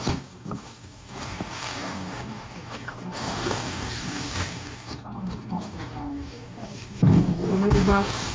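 Cardboard shipping box and its packing being handled and pulled open: a sharp knock just after the start, then scraping and rustling of cardboard and packing material.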